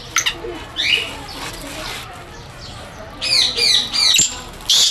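Black francolin calling: a run of short, rapidly repeated harsh notes about three seconds in, then loud harsh notes near the end, with a few faint chirps before them.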